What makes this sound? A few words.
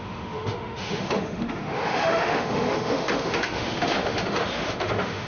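sliding door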